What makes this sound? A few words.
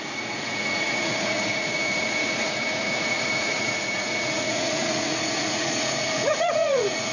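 vacuum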